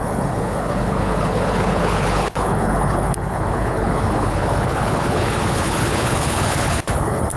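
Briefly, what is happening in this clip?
Steady low rumbling background noise.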